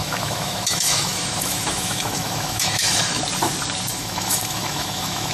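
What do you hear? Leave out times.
Onion kachori deep-frying in hot oil in a steel kadai, a steady sizzle, with a few sharp clinks of a metal slotted spatula against the pan.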